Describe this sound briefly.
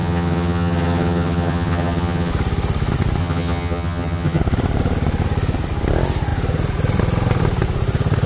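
Trials motorcycle engine running on a wooded trail, its note swelling and easing with the throttle.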